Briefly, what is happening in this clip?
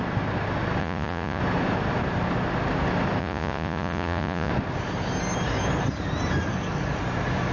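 Engines running steadily close by, the forklift working at the flatbed's lumber load over an idling truck.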